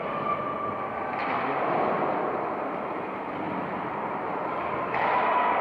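Indoor ice hockey rink ambience: a steady noisy roar of the arena with faint distant voices mixed in, getting louder about one and a half seconds in and again near the end.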